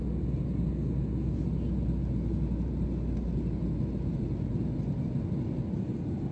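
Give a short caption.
Steady low rumble of a Boeing 737's jet engines and rushing airflow heard inside the passenger cabin at cruising altitude.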